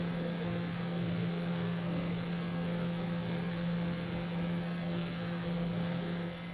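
Steady electrical hum with a faint even hiss: the recording's own background noise, with no other sound standing out.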